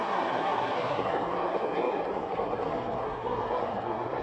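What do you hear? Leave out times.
Kyoto Tango Railway KTR8000 diesel railcars running through a station at speed without stopping.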